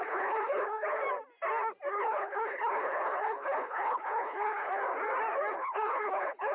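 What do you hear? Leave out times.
A pack of young coonhounds (redbones, blueticks and black-and-tans) baying and howling together, many overlapping voices.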